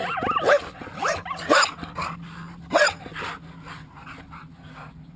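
Entlebucher mountain dogs vocalising in play-fighting: a tangle of whining yips and growls over the first two seconds, with sharp barks around two and three seconds in, then quieter.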